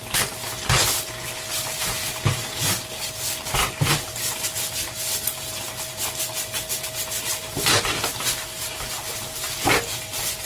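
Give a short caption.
Hands rolling and patting yeast bread dough on a floured baking mat.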